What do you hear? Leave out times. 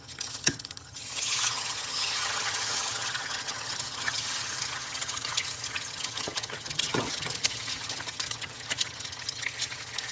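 Eggs frying in a skillet.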